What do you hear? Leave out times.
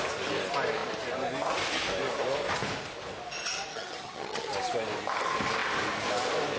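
Bowling alley hubbub: a steady chatter of many voices.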